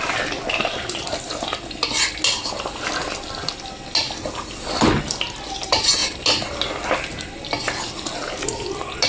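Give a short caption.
Palak chicken curry simmering and bubbling in a pot on a gas burner, with scattered clacks and knocks of a utensil against the pot.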